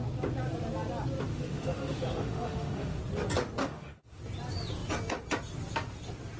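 Busy street-food stall: people's voices over the steady sizzle of chapli kababs frying in a wide pan of oil. The sound drops out briefly about three and a half seconds in, and after that come a few sharp clicks of a metal spatula.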